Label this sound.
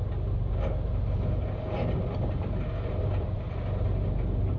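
truck engine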